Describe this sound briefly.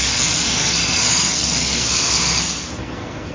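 CNC fiber laser cutting sheet metal, its cutting head blowing assist gas through the nozzle: a loud, steady hiss.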